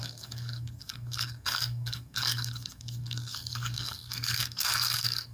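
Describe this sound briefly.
Small plastic toy vehicles being handled and pushed across a carpet: clicks and knocks of plastic, with short whirs of push-and-go friction motors.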